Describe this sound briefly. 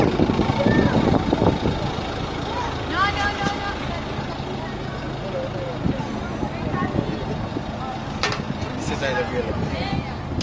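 Indistinct children's voices and calls over a steady low hum of an idling vehicle engine.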